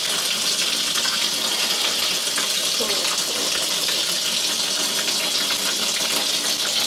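Tap water running in a steady stream into a stainless steel sink, splashing over a chicken carcass being washed by hand.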